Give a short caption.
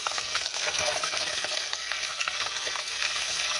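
Salmon pieces frying in hot oil in a nonstick pot.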